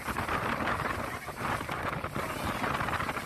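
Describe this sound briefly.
Motorboat under way at speed: wind buffeting the microphone over the steady drone of the engine and the rush of water.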